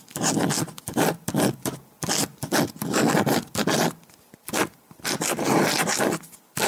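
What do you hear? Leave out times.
A pen writing on paper.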